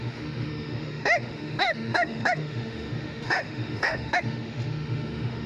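Bichon Frisé barking: seven short, high yaps in two quick runs, four and then three, over a steady low hum.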